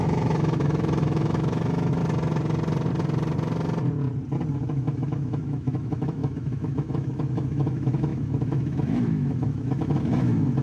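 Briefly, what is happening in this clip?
Drag-race motorcycle engines running loud and revving up and down several times, the pitch rising and falling with each rev.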